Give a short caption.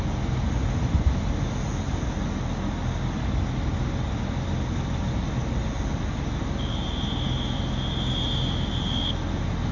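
Diesel train engine running with a steady low rumble that neither rises nor falls.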